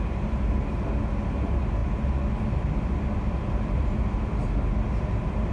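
London Overground Class 710 electric multiple unit running at speed, heard inside the passenger saloon: a steady low rumble of the wheels on the track, with a faint steady high tone over it.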